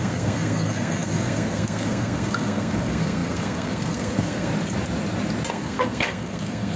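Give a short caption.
Hot oil in a pressure cooker sizzling steadily as whole spices (bay leaves, cumin seeds, peppercorns, cinnamon, cardamom) are tipped into it for tempering. The hiss carries light crackles.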